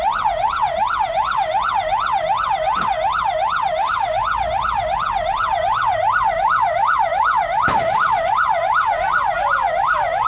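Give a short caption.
Emergency vehicle siren on a fast yelp, its pitch sweeping rapidly and evenly up and down without a break.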